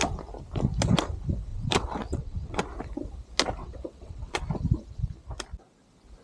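A hiker's steps on a steep rocky trail: sharp clicks on stone about once a second over a low rumble. Both stop about five seconds in.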